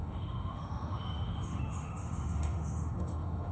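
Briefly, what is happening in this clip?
Backyard birds chirping and calling: many short chirps and whistles throughout.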